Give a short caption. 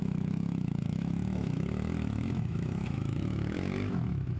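Dirt bike engine revving under load on a steep rocky climb, its pitch rising and falling with the throttle.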